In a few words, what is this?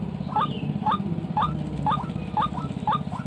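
waterhen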